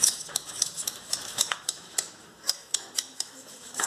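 A pinscher's claws tapping and scratching at a glass door: an irregular run of sharp clicks.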